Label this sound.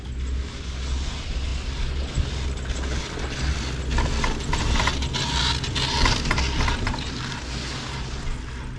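chairlift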